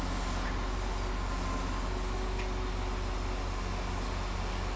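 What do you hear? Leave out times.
Lorry's diesel engine running steadily to drive the hydraulics of a truck-mounted loading crane that is being worked by radio remote.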